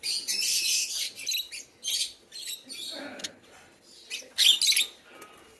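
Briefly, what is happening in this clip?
A flock of caged lovebirds chattering with many short, high-pitched chirps and squawks.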